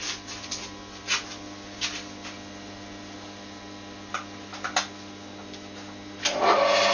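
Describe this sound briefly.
Steel rod being worked with tools.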